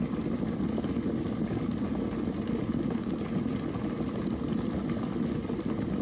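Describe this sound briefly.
A motor running steadily with a hum of several fixed tones.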